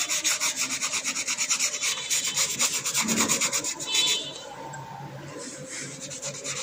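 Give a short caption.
Paintbrush scrubbing watercolour back and forth on sketchbook paper: rapid scratchy rubbing in several spells with short pauses between them.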